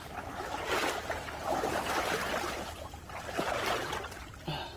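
Legs wading through thigh-deep water, the water swishing and sloshing in repeated surges.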